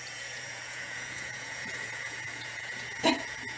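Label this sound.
water tap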